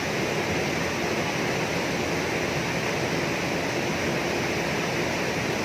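Steady rush of river water pouring over a low concrete dam, an even hiss.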